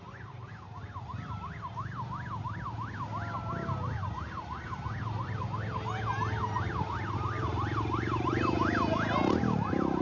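A vehicle siren in yelp mode, rapidly sweeping up and down about three times a second, over the low rumble of vehicle engines. It gets steadily louder as the motorcade comes closer.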